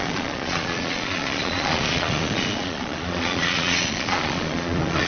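Automatic square ceiling diffuser assembly line running: the conveyor rattles and clatters as it carries diffuser panels along, with sharp metallic clanks now and then over a steady machine hum.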